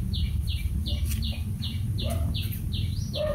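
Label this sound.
bird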